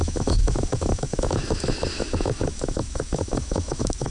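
Fingertips tapping and rubbing on the ears of a HeadRec Binal2 binaural microphone, a quick run of soft, dull taps, several a second.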